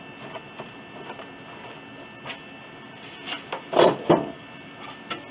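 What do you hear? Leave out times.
A glue brush working over a wooden board.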